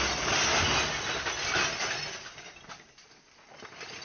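A sudden crash at the start, then scattered clinks and ticks that fade away over about four seconds.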